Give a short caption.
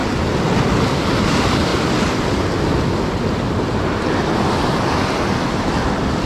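Sea surf washing steadily, with wind buffeting the microphone.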